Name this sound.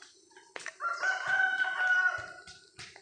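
rooster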